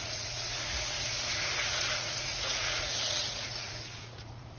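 Water spraying from a garden hose's pistol-grip nozzle onto garden beds: a steady hiss that thins out about four seconds in.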